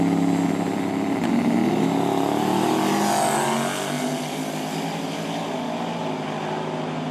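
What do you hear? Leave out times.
Drag race cars launching and accelerating hard down the track, engines revving up in rising pitch and dropping back at each gear change. Three separate runs follow one another, each starting abruptly.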